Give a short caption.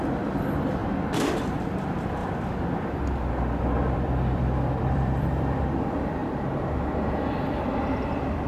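Steady rumble of vehicle traffic.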